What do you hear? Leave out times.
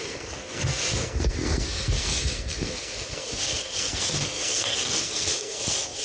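Paper towel being rubbed over the enamel floor of an oven, wiping off grease loosened by steam.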